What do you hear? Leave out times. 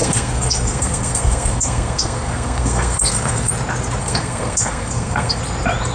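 Birds calling: many short, sharp high chirps scattered throughout.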